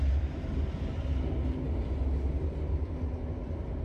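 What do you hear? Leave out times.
Diesel locomotives of a coal train rumbling past, growing louder as the lead locomotive draws level.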